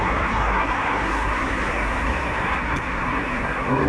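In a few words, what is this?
traffic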